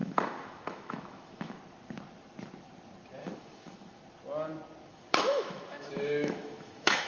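Badminton racket strings striking a shuttlecock: two sharp cracks about a second and a half apart in the second half, with a weaker tap early on.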